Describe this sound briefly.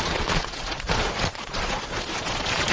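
Clear plastic wrapping crinkling and crackling as it is worked and torn open by hand.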